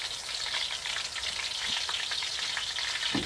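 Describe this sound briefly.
Slices of green banana deep-frying in a wok of hot oil.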